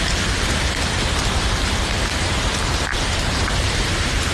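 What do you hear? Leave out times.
Steady rain falling, an even hiss, with a few sharp, louder ticks of single drops scattered through it.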